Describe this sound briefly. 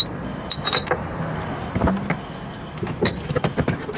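Irregular clicks, taps and light clinks of hand work on a boot-lid hydraulic pump unit, metal and plastic parts knocking as the pump is lifted and turned and a clear cup is handled against it.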